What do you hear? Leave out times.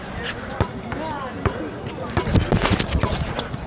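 Basketball dribbled on an outdoor hard court: repeated sharp bounces throughout.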